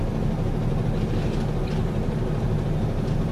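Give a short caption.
Diesel engines of a New Holland excavator and a CAT dump truck running steadily under load as the excavator loads the truck.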